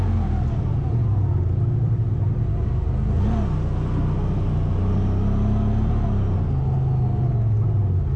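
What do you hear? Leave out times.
Side-by-side UTV engine running under load on a trail ride, its pitch rising and falling with the throttle.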